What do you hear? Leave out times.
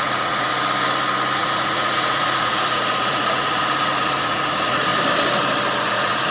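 2009 Jarraff 75 ft four-wheel-drive tree trimmer's engine idling steadily, with a constant high whine over it.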